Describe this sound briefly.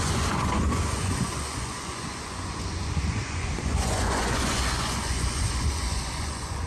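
Cars passing one at a time on a wet road, each a swelling and fading hiss of tyres on water, four in all. Wind rumbles on the microphone underneath.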